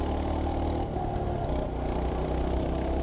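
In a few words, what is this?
mini bike engine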